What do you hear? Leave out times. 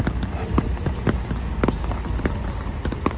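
Steady rain falling on a wet street, with many sharp, irregular raindrop taps close by.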